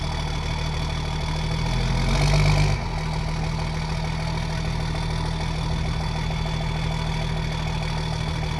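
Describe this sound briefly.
A 1994 Dodge 3500's 5.9-litre Cummins 12-valve turbo-diesel running at low revs through an upright exhaust stack in the bed, with a few brief throttle rises.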